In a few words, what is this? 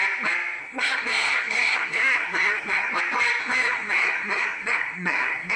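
duck call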